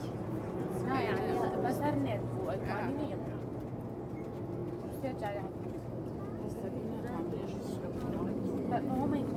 koeln-bonn airport, shuttle
recorded july 18, 2008.
Cologne Bonn Airport, Cologne, Germany